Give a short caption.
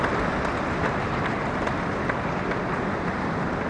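Sustained audience applause.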